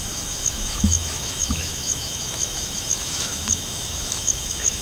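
Crickets chirping steadily at night, a high pulsing trill that repeats about three times a second over a steady insect hum. A few soft low thuds come in the first two seconds.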